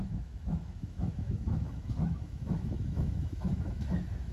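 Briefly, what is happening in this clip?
GWR Large Prairie 2-6-2 tank engine 4144 steaming past with a coach: hissing steam and exhaust over the rumble of the train and a run of irregular clicks and clanks from wheels on rail joints.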